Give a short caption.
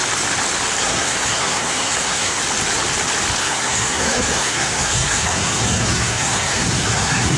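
Tiered stone garden fountain running into a pond.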